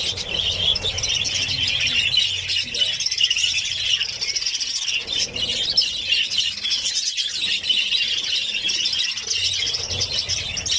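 A large flock of budgerigars chattering and chirping without pause, many birds at once.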